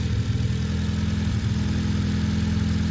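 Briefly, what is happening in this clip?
Volvo 940's 2.3-litre turbo four-cylinder (B230FT) running at a steady idle on a newly fitted Megasquirt ECU and Ford Mondeo wasted-spark coil pack.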